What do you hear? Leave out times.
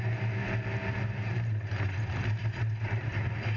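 Off-road race vehicle's engine running under load at a fairly steady pitch, heard inside its caged cab, with constant rattling and knocks from the chassis and suspension over rough desert ground.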